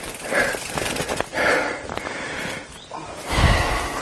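Heavy, laboured breathing of a person exerting hard on a steep climb, with a noisy breath roughly every second and a few sharp clicks. About three and a half seconds in there is a louder, deep rushing thump.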